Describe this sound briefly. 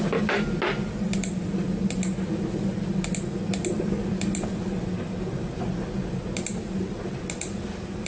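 Computer mouse clicking several times at irregular intervals.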